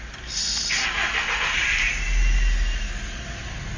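Fiat Linea car engine started by the key: the starter cranks and the engine catches about two seconds in, running up loudly before easing toward idle.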